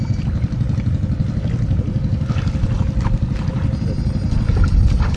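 Small boat engine running steadily with a low rumble. A thin, steady high whine stops about half a second in and comes back near the end.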